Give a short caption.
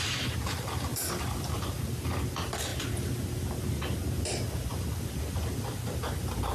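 Light handling noise: a few faint, sharp clicks, spaced irregularly, and soft rustling over a low steady hum.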